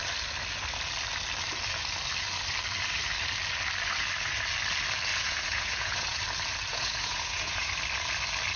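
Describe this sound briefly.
Fish frying in hot oil in a blackened wok: a steady sizzle, with occasional scrapes of a slotted metal spatula against the pan.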